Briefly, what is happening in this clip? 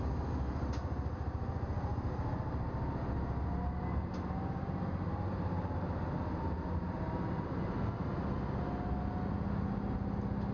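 NT100 diesel railcar running along the track, heard from inside the cab: a steady low engine drone with a whine that slowly rises in pitch, and a few scattered sharp clicks.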